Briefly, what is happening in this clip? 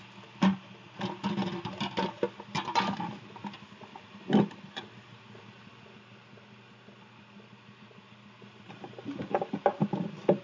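Chicken pieces simmering in soy-sauce adobo in a frying pan: a steady bubbling hiss, broken by scattered knocks and clatter of handling.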